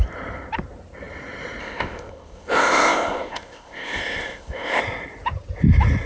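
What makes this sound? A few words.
ptarmigan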